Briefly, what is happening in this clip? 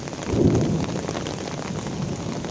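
Steady rain falling on paving and splashing into a puddle.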